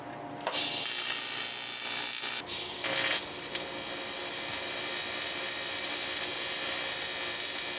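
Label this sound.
welding arc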